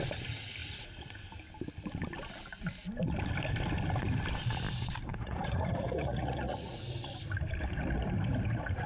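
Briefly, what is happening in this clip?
Scuba regulator exhaust heard underwater through a camera's waterproof housing.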